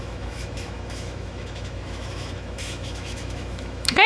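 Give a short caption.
Felt-tip marker scribbling on paper in many quick, short back-and-forth strokes while colouring in, over a faint steady hum.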